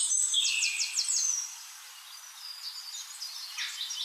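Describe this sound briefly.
Songbirds singing.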